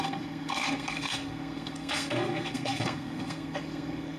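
Irregular light clicks and scrapes of a fork scooping butter, over a low steady hum.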